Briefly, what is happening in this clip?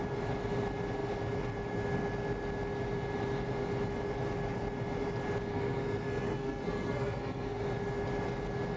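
New Holland TR95 combine running steadily while picking up a wheat swath, heard from inside the cab: a constant engine and threshing-machinery drone with a steady whine over it.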